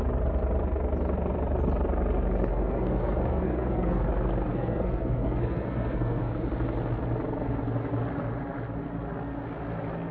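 Helicopters flying overhead: a fast rotor beat with steady low engine tones, growing fainter over the last few seconds as they fly off.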